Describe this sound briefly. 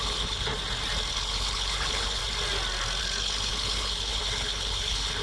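A bulldozer's diesel engine running steadily.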